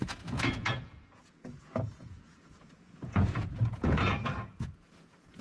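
Irregular knocks and clunks of hard objects being handled, a few single ones with a louder cluster of bangs a little past the middle.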